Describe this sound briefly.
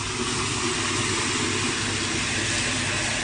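Liquid nitrogen boiling with a steady hiss as a goblet of bull-semen straws is plunged into it.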